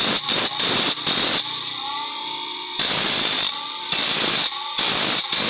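Bench grinder's abrasive wheel grinding the teeth of a handsaw in quick rasping strokes, about four a second. The strokes break off twice for about a second, leaving a fainter whine of the spinning wheel.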